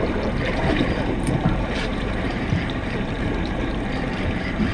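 Steady noise of a center-console fishing boat at sea: its twin outboard motors running slowly, with water washing around the hull.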